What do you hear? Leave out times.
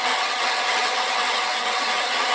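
Electric heat gun running steadily: a constant rush of blown air with a fan-motor whine, held on a part to soften old glue.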